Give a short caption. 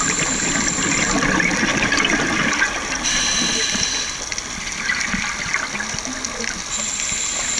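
Scuba diver breathing through a regulator underwater.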